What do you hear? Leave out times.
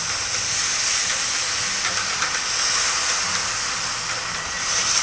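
Heavy storm surf breaking, with wind.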